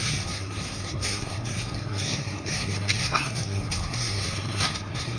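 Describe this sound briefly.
Plastic bag of marinating meat being kneaded by hand, the plastic rustling and crinkling in quick irregular bursts over a steady low hum.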